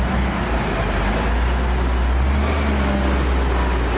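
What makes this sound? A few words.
wheel loader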